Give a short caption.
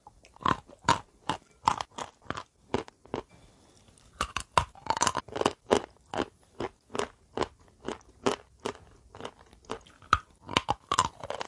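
Close-miked biting and chewing of a crunchy food.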